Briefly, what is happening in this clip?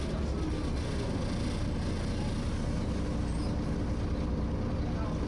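Cabin sound of a Volvo B7LA articulated bus under way.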